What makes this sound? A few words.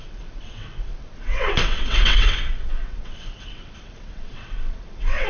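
heavy bag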